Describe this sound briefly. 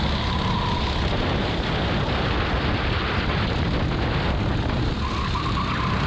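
Racing go-kart engine running continuously, steady and loud with no pauses.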